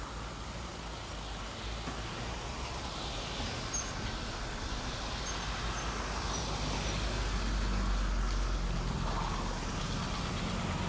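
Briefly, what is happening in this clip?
Several cars driving past one after another at low speed.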